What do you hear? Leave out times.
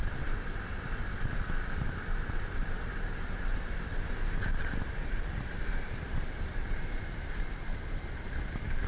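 A vehicle engine drones steadily during a ride, under heavy wind buffeting on the microphone.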